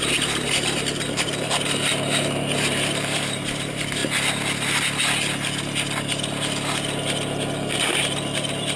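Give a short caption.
Small gasoline engine running steadily, powering the blower of a dry washer, with scattered rattles and clicks of dirt and rocks being shoveled onto the washer's screen.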